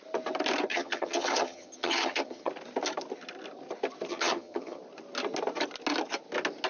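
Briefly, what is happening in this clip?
Small metal parts clinking and rattling: brass thermostatic expansion valves with copper tubing being handled and dropped onto a wooden workbench. There are many irregular clicks and jangles throughout.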